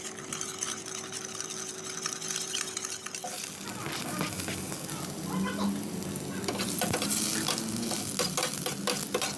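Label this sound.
frying food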